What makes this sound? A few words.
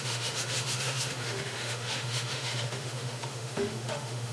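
knife chopping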